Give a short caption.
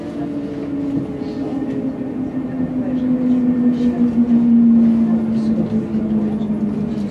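RER A MI84 electric train heard from inside the carriage.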